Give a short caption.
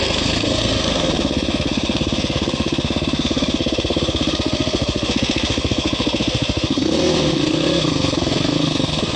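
Off-road motorcycle engine running under way.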